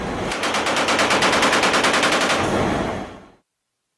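Machine gun on an aircraft's rear ramp firing one long burst, about ten shots a second, that fades out just before the end.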